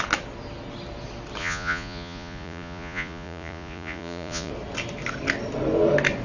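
Eggs being separated on a stainless steel coil egg separator over a glass bowl: scattered sharp clicks and taps of eggshell and metal against the glass, with a louder crunch of a shell being cracked open near the end.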